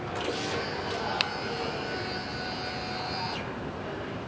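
Electric fuel pump of a fuel-injected 2005 Suzuki Boulevard C50 priming at key-on: a faint steady whine that stops after about three seconds, with a single light click about one and a half seconds in.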